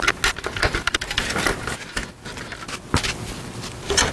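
Plastic speaker grilles being handled and pressed back onto a Can-Am Spyder F3 Limited plastic console: a run of irregular clicks and knocks as the parts are set in place.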